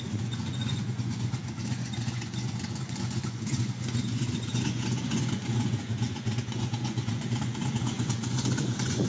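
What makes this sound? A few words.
car engine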